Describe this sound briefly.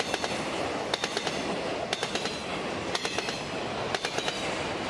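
Freight train rolling past.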